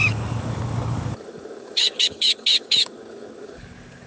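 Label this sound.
prairie dog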